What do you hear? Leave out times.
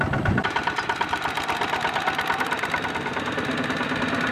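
Two-wheel walking tractor's single-cylinder diesel engine running under load with a fast, even chug while it hauls a trailer of rice sacks.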